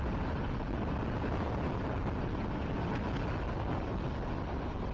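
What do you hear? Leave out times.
Loud, steady rumble of a small motorboat under way: its engine and the hull running over the chop, mixed with wind buffeting the microphone.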